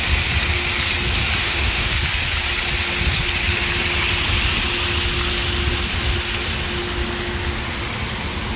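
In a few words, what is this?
ambient noise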